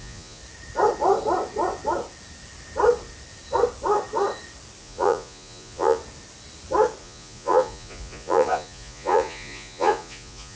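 A dog barking faintly in the background: short barks, some in quick runs of three to five.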